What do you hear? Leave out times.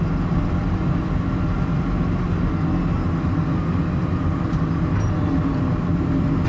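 Tractor engine running steadily under the load of the hydraulics tipping a trailer of sugar beets.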